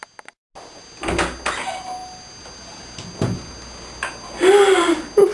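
A wooden panelled door creaking as it opens about four and a half seconds in, among several sharp knocks and thuds. The sound cuts out briefly about half a second in.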